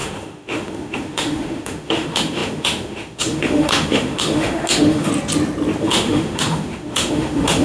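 A person chewing a mouthful of roti, potato-cauliflower curry and raw onion: a run of crisp crunches and wet mouth clicks, about two a second.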